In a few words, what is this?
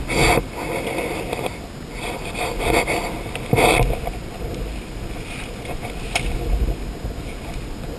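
rustling brush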